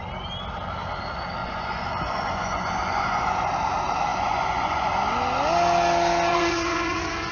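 Electric motor and propeller of a large RC flying wing spooling up with a rising whine, then running at full throttle with a loud propeller buzz for the hand launch. About five seconds in, a second tone rises and then holds steady.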